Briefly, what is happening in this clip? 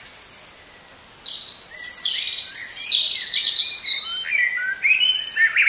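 Wild birds singing and calling.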